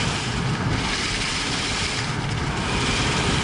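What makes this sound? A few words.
skis on snow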